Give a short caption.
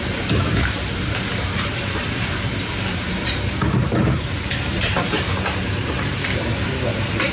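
Food sizzling in a frying pan on a gas stove, a steady hiss, with a metal spatula clinking and scraping against the pan as it is stirred.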